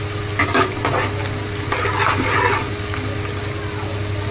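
Sliced onions, curry leaves and green chillies sizzling in hot oil in an aluminium karahi while being stirred with a metal spatula. The spatula clinks and scrapes against the pan a few times, loudest about a second in and again past two seconds.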